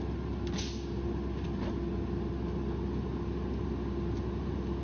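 Mack LE rear-loader garbage truck's engine and packer hydraulics running steadily as the rear packer compacts a hopper load of tree branches, a constant low hum with a held tone over it. A brief crackle about a second in.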